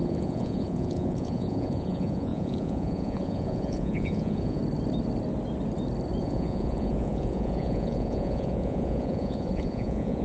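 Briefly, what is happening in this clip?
Outdoor field ambience.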